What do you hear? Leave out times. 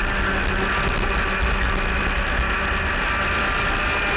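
Twin 100cc two-stroke engines of an enduro laydown kart screaming at high revs down a straight, a steady high whine that climbs slowly in pitch as the kart gathers speed. Wind rushes over the onboard microphone.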